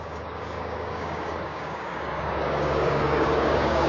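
A big truck driving by on the road: a steady rush of engine and tyre noise that grows gradually louder as it approaches.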